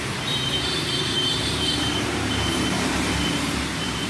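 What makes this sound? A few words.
traffic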